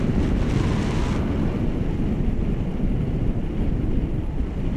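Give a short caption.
Wind rushing over the action camera's microphone in paragliding flight: a steady loud rumble, with gusts of brighter hiss swelling now and then.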